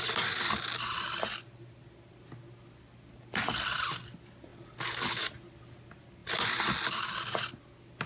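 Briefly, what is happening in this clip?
Arduino-driven useless box working: its small servo motors whir in repeated short spurts as the lid lifts and the nail arm swings out to flip the toggle switch back, with sharp clicks of the switch and lid.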